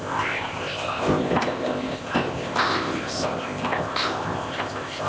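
Candlepin bowling alley ambience: background chatter with a few faint knocks from balls and pins on the lanes.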